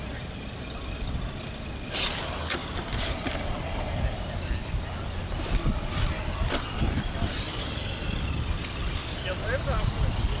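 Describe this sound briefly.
Scale RC rock crawler being handled and driven on rock: a faint steady high whine with a few sharp knocks, over a low rumble of wind on the microphone.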